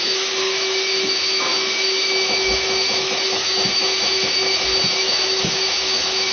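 Steady mechanical hum and hiss with a constant whine, like a fan or blower motor running, with a few faint soft knocks.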